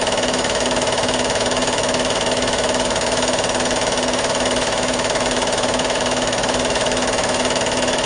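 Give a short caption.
Steady machine whir and hum with several fixed tones, unchanging throughout, with no other sound on top.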